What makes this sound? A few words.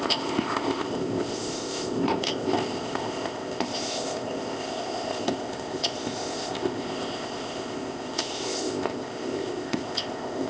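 sewer camera cable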